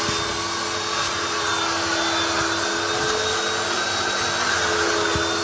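Ultra Steam carpet and upholstery cleaner's vacuum motors running with a steady whine and rush of suction, as its extraction wand is drawn across a carpet car floor mat.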